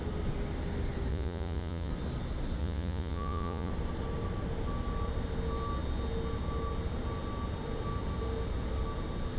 Charleroi, Belgium - Industrial soundscape
Industrial soundscape near the Thy-Marcinelle wire-drawing plant. Near the sluice, in first a bulldozer loading slag, after a boat entering (and going out) the sluice. The boat is the Red Bull from Paris, IMO 226001090.
15 August 2018, ~08:00